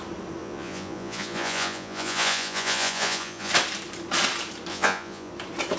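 Clear plastic zip-top bags crinkling and rustling as raw meat is handled and tipped from a plastic bowl into a bag, with a couple of sharp knocks in the second half.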